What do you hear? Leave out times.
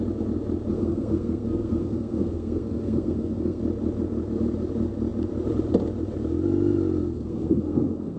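Motorcycle engine running steadily at low speed.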